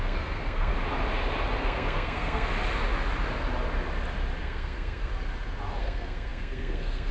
花蓮市民有里, Taiwan - in front of the temple
Walking in the small streets, Sitting in front of the temple, Traffic Sound, Elderly voice chatting
Binaural recordings
Zoom H4n+ Soundman OKM II